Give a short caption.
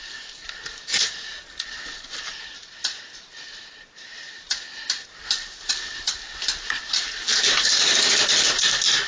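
Paintball markers firing in rapid strings of sharp pops.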